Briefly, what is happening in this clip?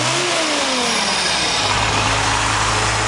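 Vermeer BC2000 brush chipper's engine running.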